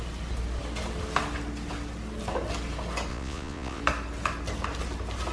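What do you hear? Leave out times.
Kitchen utensils knocking and scraping against cookware: a scattered series of light, irregular clinks.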